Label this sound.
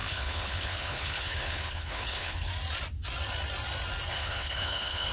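cordless ratchet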